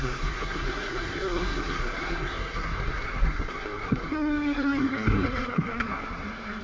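Go-kart motor running at speed, its pitch holding steady and then falling from about three and a half seconds in as the kart slows into a turn. A few sharp knocks come through in the middle.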